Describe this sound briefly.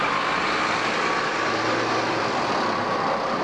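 Articulated diesel city buses running at a stop, with a steady engine hum over street traffic noise; the nearest bus pulls away.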